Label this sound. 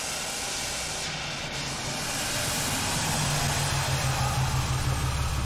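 welding torch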